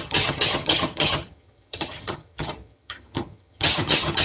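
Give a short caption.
1960s Royal Tab-O-Matic manual typewriter being typed on.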